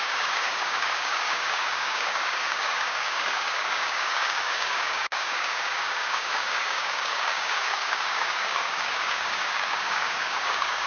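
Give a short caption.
Gentle, steady rain.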